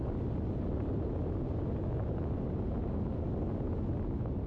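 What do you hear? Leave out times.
Steady wind buffeting the microphone over a low road rumble, as from a camera held at the window of a moving car.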